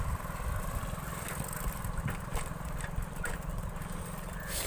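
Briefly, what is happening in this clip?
Wind buffeting the microphone while moving fast along a road: a steady fluttering rumble.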